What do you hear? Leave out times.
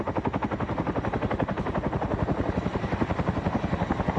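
Distant RAF Chinook tandem-rotor helicopter hovering under a slung load, its blades beating in a rapid, even chop.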